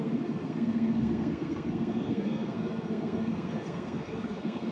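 LHB passenger coaches of a departing Indian Railways express rolling slowly past the platform: a steady rumble of wheels on rail with a low hum.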